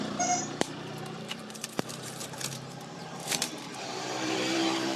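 Plastic packing crinkling with light clicks as a new cylinder head gasket is unwrapped by hand. A low pitched hum swells and fades in the background in the second half.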